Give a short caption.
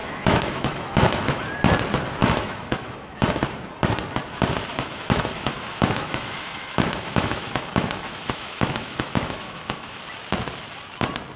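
Aerial fireworks display.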